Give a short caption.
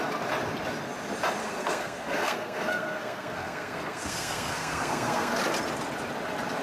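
Blackpool electric trams running close by on street track: wheels rolling on the rails with clicks over the rail joints.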